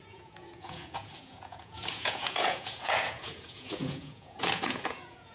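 Clicks and scraping of plastic as the back cover of a Nokia 110 4G keypad phone is opened and its battery taken out: a run of sharp clicks over about three seconds, with one loud snap near the middle.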